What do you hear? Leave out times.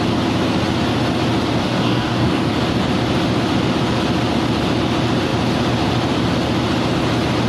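Loud, steady ship engine-room machinery noise: a constant drone with a low hum.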